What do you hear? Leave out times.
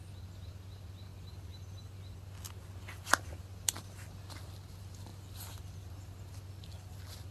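Outdoor countryside ambience.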